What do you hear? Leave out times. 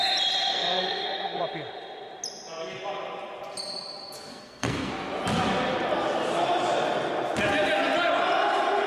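Basketball bouncing on a hardwood gym floor, echoing in a large sports hall.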